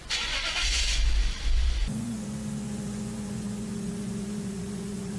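BMW E39 530i's straight-six petrol engine being started: the starter cranks for about a second and a half, then the engine catches almost two seconds in and settles into a steady idle.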